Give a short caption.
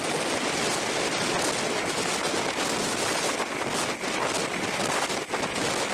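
Sikorsky CH-53E Super Stallion heavy-lift helicopter hovering low overhead, its three turbine engines and big main rotor making a loud, steady, dense noise.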